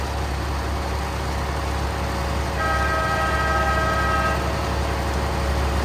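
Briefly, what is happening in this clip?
Chao Phraya express boat's engine running steadily under way, with the rush of its wake water and wind alongside.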